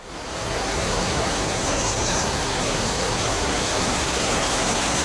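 Steady outdoor ambient rushing noise that fades in at the start. About one and a half seconds in, a bird gives a quick run of high, falling chirps.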